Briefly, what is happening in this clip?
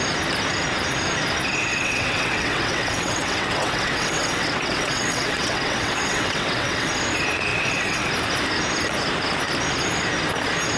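Night-time rainforest insect chorus: a steady high, rapidly pulsing trill.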